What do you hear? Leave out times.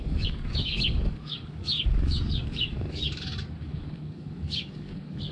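House sparrows chirping.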